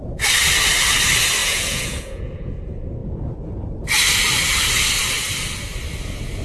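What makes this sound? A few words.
hiss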